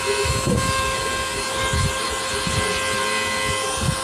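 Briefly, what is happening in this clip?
CNC router spindle running steadily, its small engraving bit milling copper-clad circuit board: a steady whine with several fixed pitches over a hiss of cutting. A few dull low thumps come through it.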